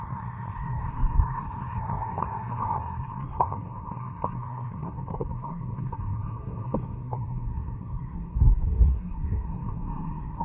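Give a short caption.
Water heard underwater.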